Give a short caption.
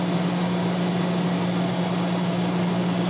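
Two 1966 Cleaver Brooks oil-fired boilers running: a loud, steady roar of burners and blower fans with a steady low hum beneath it.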